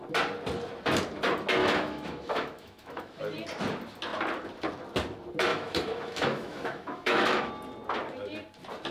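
Table football in fast play: an irregular run of sharp clacks and knocks as the ball is struck by the rod-mounted player figures and bangs against the walls of the table, with a goal scored partway through.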